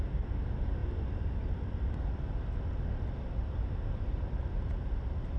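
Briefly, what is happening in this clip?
Steady drone of highway traffic: a continuous low rumble with no breaks or distinct passes.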